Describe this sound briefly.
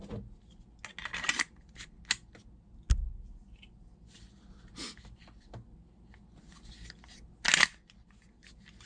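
Hard plastic parts of a 3D-printed folding airsoft pistol lower being handled: scattered scrapes and clicks as a back strap is fitted and the frame worked.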